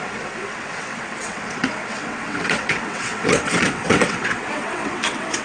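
A few short clicks and light knocks, the loudest about four seconds in, from wires, spade connectors and pliers being handled while a switch is wired up.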